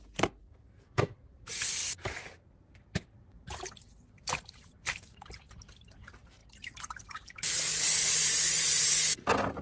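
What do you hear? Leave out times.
A string of light clicks, taps and plastic knocks as bottles, snack packs and clear acrylic containers are set down and slid into fridge bins.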